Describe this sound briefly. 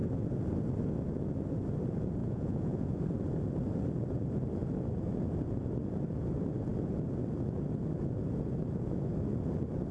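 Steady wind rush buffeting the microphone over the constant drone of a flex-wing microlight's Rotax 582 two-stroke engine and pusher propeller in cruise flight.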